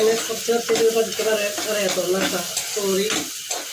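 Steel spatula stirring and scraping food frying in a wok, with sizzling and sharp clicks of metal on the pan. A woman's voice holds long drawn-out tones over it.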